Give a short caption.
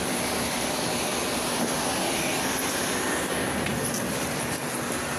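Steady running drone of a Volgabus 5270G2 city bus, whose Yuchai YC6L280N natural-gas engine hums under an even wash of noise, with a few small clicks.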